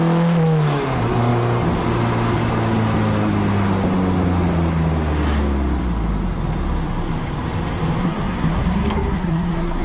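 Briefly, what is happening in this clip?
Mazda BP 1.8-litre four-cylinder in a swapped Opel GT, heard from inside the cabin, running unboosted with its turbo disconnected.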